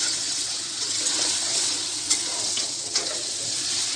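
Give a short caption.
Chowmein noodles and vegetables sizzling in hot oil in a kadhai as they are stir-fried.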